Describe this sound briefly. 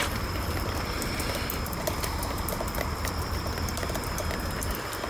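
Outdoor background: a steady hiss with scattered light ticks and pattering, over a thin, high, steady tone.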